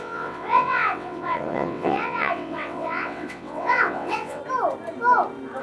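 Young children's high-pitched voices talking, with no clear words.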